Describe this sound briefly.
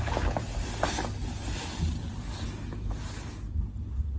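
Fabric rustling as a pair of new trousers is handled and turned over, with a few soft knocks over a low steady hum.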